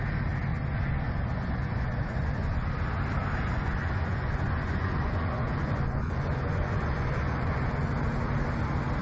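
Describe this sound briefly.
Kenworth semi tractor's diesel engine idling, a steady low drone that holds even throughout.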